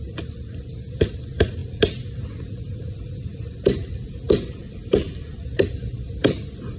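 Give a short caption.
Tomahawk chopping into a small dead tree trunk, sharp woody chops in runs. A few light strikes.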